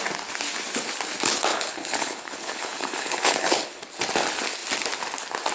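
Yellow plastic mailing bag crinkling and rustling as hands pull it open and handle it, with several sharp crackles.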